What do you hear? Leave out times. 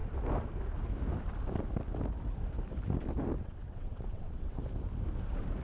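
Wind rushing over the microphone of a chin-mounted GoPro on a mountain bike riding down a dirt singletrack, a heavy steady rumble, with the noise of the tyres on loose dirt swelling louder several times.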